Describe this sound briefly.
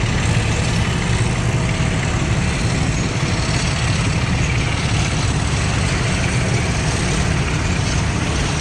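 Class M6 diesel locomotive hauling a long train of passenger coaches past at low speed: a steady engine rumble mixed with the rolling of coach wheels on the rails.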